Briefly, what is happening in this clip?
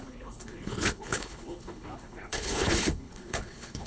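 Cardboard case being handled and opened: scattered knocks and clicks.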